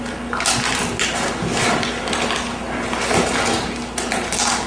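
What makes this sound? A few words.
wrapper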